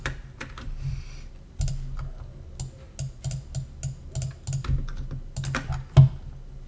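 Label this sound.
computer mouse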